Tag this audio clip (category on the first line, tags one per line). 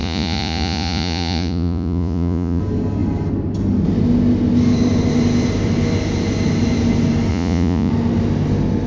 Sound effects > Other mechanisms, engines, machines
atmophere
field
recording